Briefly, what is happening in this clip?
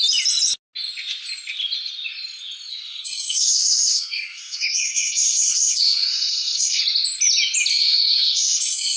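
A dense chorus of frogs and chirping birds: many overlapping chirps and rapid trills that swell and fade in waves.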